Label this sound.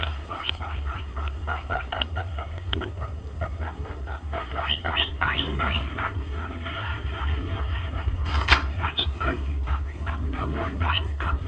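squeaks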